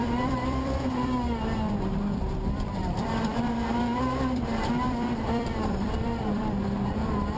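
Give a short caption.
Renault Clio R3 Maxi rally car's 2.0-litre four-cylinder engine at racing speed, heard from inside the cabin, its revs rising and dipping again and again as the driver works through the gears.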